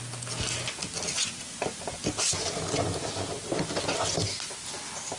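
Scattered light clicks and taps of a finned heatsink and an M.2-to-PCIe adapter card being handled on a cutting mat while the card is flipped over for its screws to go in, with one sharper click about halfway through.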